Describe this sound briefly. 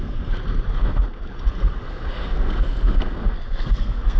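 Wind rumbling on the camera microphone, with water splashing and lapping around a stand-up paddleboard as it is paddled over the sea.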